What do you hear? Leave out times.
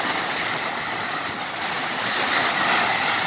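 Wind blowing across the microphone over choppy surf.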